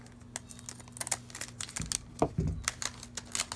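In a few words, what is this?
trading cards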